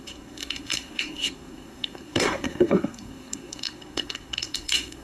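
Kitchen scissors snipping through snow crab leg shell, and the shell cracking as it is broken and picked apart by hand: a string of sharp clicks and cracks, with a louder crunching cluster about two and a half seconds in and a sharp snap near the end.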